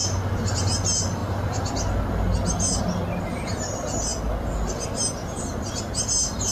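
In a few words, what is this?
bird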